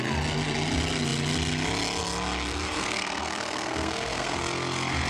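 Monster truck engine running loudly at steady revs, with a brief change in revs at the start.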